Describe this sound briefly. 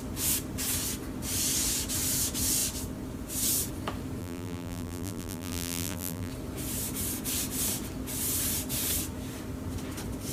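Foam brush strokes spreading wood stain on a cabinet frame.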